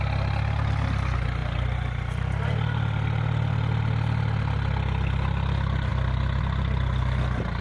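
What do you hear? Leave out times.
Land Rover 110's V8 engine working at low speed as the vehicle crawls over rocks.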